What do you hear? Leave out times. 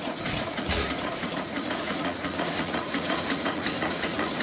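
1912 Lutz Brothers & Wilson 8 hp portable benzine engine, a horizontal single-cylinder engine, running with a steady clatter.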